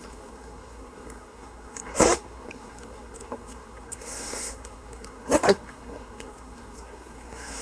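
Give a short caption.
Close-up mouth sounds of eating oily mutton curry: soft chewing and small wet clicks.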